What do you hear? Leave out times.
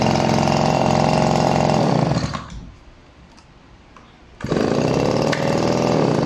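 Nippon Tools EB-260 hand blower's small two-stroke engine running steadily.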